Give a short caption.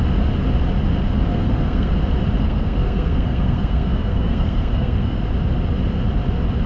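Steady underwater ambient noise picked up by a submerged camera: a constant low rumble with hiss above it and faint steady tones running through, unchanging throughout.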